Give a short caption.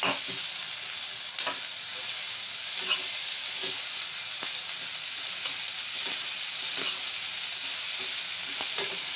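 Sliced onions, garlic, ginger and curry leaves sizzling steadily in a little oil in a kadhai, stirred with a flat metal spatula.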